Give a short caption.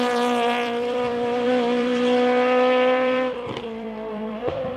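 Rally car engine held at high revs at full throttle.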